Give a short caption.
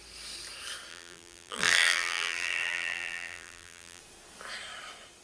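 A man lying ill in bed, breathing noisily and sniffing.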